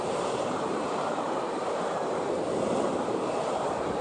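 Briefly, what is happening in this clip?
A train passing close by.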